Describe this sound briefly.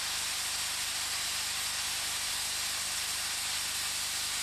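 NSW 36 class steam locomotive 3642 hissing steadily as steam blows out around its driving wheels at rail level.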